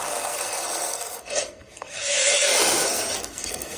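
Rustling and scraping noise that dips briefly a little under two seconds in, then swells again and fades near the end.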